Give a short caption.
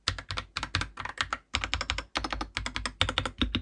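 Typing on an Akko 5075B Plus 75% mechanical keyboard fitted with Akko V3 Cream Yellow linear switches: a fast, continuous clatter of keystrokes with a few short pauses.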